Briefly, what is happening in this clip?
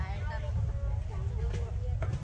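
Market chatter: several people talking, with no single clear voice, over a steady low rumble and a few sharp clicks.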